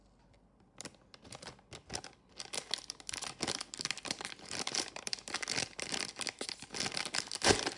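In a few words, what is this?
plastic bag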